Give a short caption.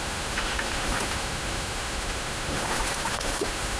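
Steady rush of water from a shallow stream flowing around the wader's legs.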